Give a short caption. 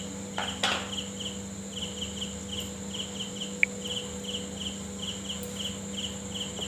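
A cricket chirping in short, evenly repeated pulses, over a steady low hum.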